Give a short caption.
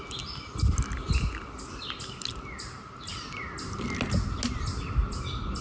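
Small birds chirping repeatedly in the background over a steady faint high tone.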